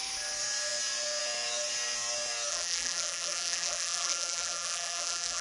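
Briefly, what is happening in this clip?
Bosch GWX 18V-15 SC cordless angle grinder with a multimaterial disc cutting through ribbed steel rebar.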